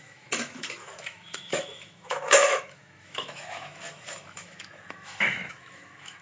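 Clinks and scrapes of a plate and utensils during a meal of rice and meat, a few separate clatters with the loudest about two and a half seconds in.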